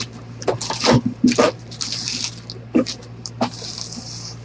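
Foil-wrapped trading-card packs crinkling and knocking together as a stack of them is picked up and moved: a run of short taps and rustles, with longer stretches of crinkling about two seconds in and again near the end.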